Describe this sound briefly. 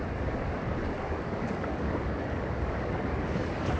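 Shallow river running over stones, a steady rushing noise, with wind rumbling on the microphone.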